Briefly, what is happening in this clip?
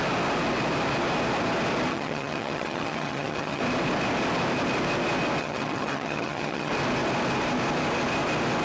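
Textile spinning-mill machinery running: a loud, steady mechanical noise with a constant high whine over it.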